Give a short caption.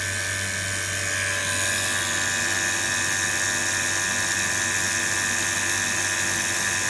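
Steady high-pitched machine whine over a hum, from an electric vacuum pump evacuating a chamber that holds a running Bedini pulse motor.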